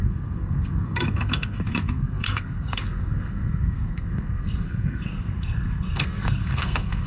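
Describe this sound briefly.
Forest ambience: a steady high-pitched insect drone.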